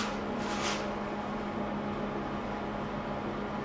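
A steady machine hum with a strong low tone. Two short hissing swooshes come in the first second.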